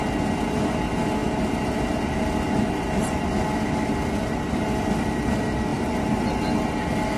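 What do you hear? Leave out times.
An engine running steadily at a constant speed, with a hum that holds the same pitch throughout.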